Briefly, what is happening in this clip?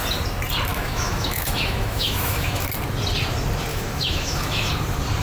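Cats chewing and eating from a plate.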